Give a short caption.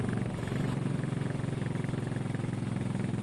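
Royal Enfield Classic 500 EFI's single-cylinder engine thumping through its exhaust on the move, heard from just above the exhaust pipe.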